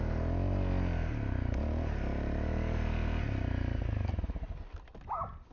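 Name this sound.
motorcycle, dog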